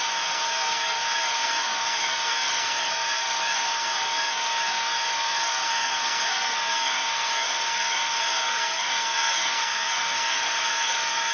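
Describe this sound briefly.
Dual-stage rotary atomizer with a 12-inch fine mesh basket spinning at 5000 RPM, near its top speed, spraying 2 GPM of liquid into fine mist.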